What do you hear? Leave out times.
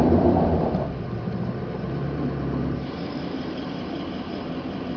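Pickup truck engine running at low speed, heard from inside the cab while it pulls two loaded grain wagons.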